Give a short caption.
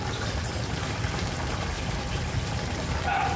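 Chicken and cabbage in a hot wok sizzling steadily just after a little water has been added, the water boiling off as steam.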